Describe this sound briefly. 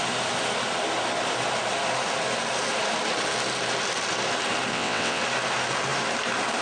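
Wrenn OO-gauge Princess Coronation model locomotive and its coaches running round the track, giving a steady electric motor hum and wheel rumble, with occasional clicks as the wheels cross rail joints.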